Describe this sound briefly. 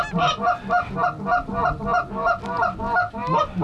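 Geese honking.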